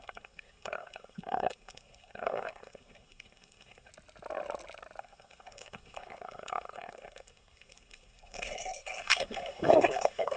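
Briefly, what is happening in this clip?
Water sloshing and gurgling, muffled, heard through a camera in an underwater housing as a diver swims.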